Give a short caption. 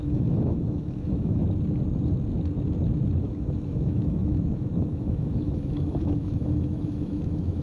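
Riding noise from a Brompton folding bicycle: tyres running on a paved path with wind buffeting the mounted camera's microphone, and a few light clicks and rattles from the bike.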